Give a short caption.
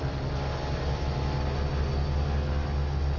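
Twin Pratt & Whitney PT6 turboprop engines running steadily during a ground run, heard from inside the cockpit as a loud, even drone with several steady tones.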